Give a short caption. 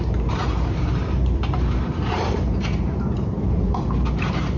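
A man slurping instant cup ramen noodles off chopsticks and chewing, with several short, wet slurps spread through.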